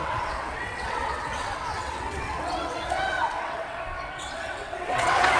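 Live gym sound of a basketball game in play: a ball bouncing and sneakers squeaking on the hardwood, under voices from players and spectators that grow louder near the end.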